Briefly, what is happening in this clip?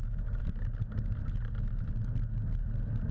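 Steady low rumble of a dryland dog rig rolling along a dirt trail behind a running dog, with faint scattered clicks and rattles over it.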